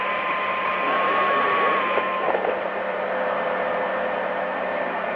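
CB radio receiver hiss and static on an open channel, with a thin whistle that wavers and then drops to a lower, steadier tone about two seconds in.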